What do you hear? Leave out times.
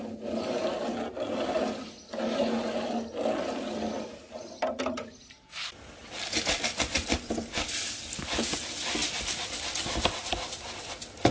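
Water gushing and splashing into a shallow tray of rifle parts in several pours with pauses between them, ending in a spell of crackling splashes.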